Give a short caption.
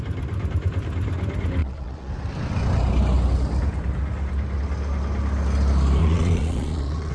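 A motor vehicle passing on the road.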